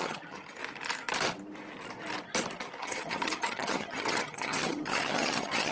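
Small cut wooden pieces dropped onto a pile on a wooden worktable, knocking and clattering against each other at irregular intervals.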